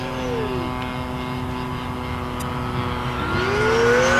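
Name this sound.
ducted fan jet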